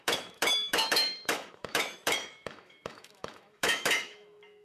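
Glock 34 9mm pistol fired in a fast string of about a dozen shots, each sharp report followed by the ring of a steel target plate being hit. The shooting stops about four seconds in.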